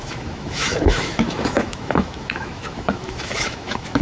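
Pokémon trading cards being handled and flipped through by hand: soft slides of card against card and a few light clicks and snaps as cards are moved from the front of the stack to the back.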